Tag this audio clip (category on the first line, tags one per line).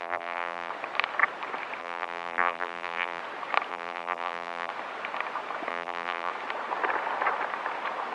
Soundscapes > Nature
hydrophone
submerged
underwater
bubbles
moss
bubbling
bog